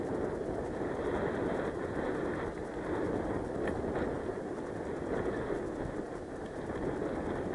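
Mountain bike rolling over a dirt and gravel trail: a steady noise of tyres on the ground and wind on the bike-mounted camera's microphone.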